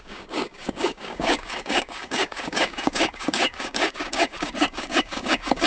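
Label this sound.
saw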